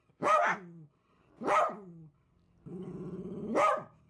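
Three short barks about a second apart, the last one led in by a low steady growl.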